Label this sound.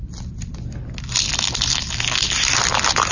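card pack wrapper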